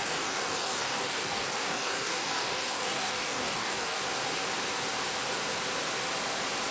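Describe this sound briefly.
Hurco TMM8 CNC turning center machining an aluminum part without coolant: a steady whir and hiss from the spindle and cutting.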